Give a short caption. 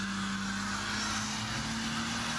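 Car engine held at high, steady revs in a burnout, with the tyres spinning and squealing.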